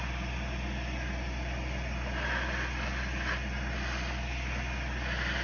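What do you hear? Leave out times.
Compact soil vacuum excavator running steadily, a deep hum with air rushing into the suction pipe as it sucks up soil. A few brief harsher bursts come as clumps of soil are drawn up the pipe.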